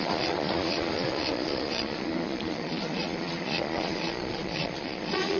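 Rhythmic scraping strokes, about two a second, over a steady background.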